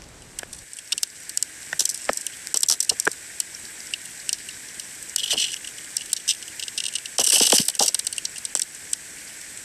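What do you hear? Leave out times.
Underwater camera audio.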